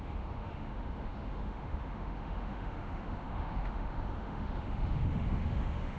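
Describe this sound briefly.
Road traffic on a town street.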